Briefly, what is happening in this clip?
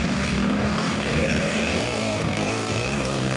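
Racing quads of the over-450 cc class running on a dirt track, several engines overlapping. They rise and fall in pitch as the riders accelerate and back off through the corners.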